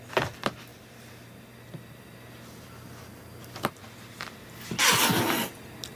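Domestic tabby-and-white cat hissing once, a loud hiss of under a second about two-thirds of the way through, a threat display aimed at a cat teaser wand. A few sharp knocks come earlier.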